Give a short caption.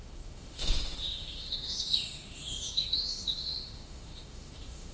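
Small birds chirping throughout, with scattered sharp taps as a great spotted woodpecker pecks at seed in a plastic feeder tray.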